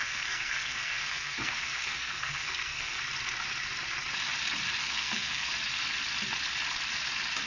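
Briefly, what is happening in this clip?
Whole chicken deep-frying in hot oil in a frying pan: a steady bubbling sizzle, with a few soft knocks now and then.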